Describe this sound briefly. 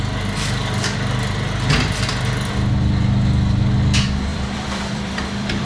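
Steady machine hum in a honey house while honey frames are handled and loaded into a radial extractor.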